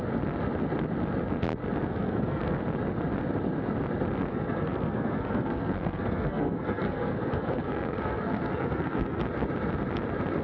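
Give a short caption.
Steady wind rushing over a Garmin VIRB action camera's microphone on a road bike descending at about 55–60 km/h, mixed with road and tyre noise.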